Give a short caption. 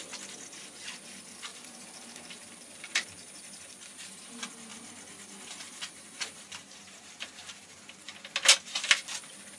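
Soft rubbing of a glue roller spreading wood glue over hardwood strips.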